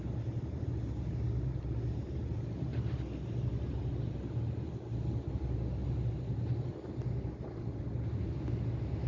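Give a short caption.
Steady low drone of a boat's engine, with wind blowing on the microphone and the rush of water.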